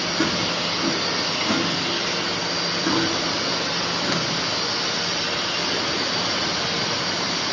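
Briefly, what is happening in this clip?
315-ton four-column hydraulic press for salt running: the steady hiss and hum of its pump unit, holding an even level.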